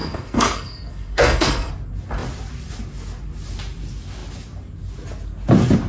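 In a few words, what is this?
door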